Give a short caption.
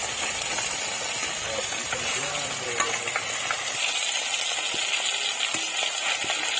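Pieces of fish frying in oil in a wok, a steady sizzle, with a spatula turning them.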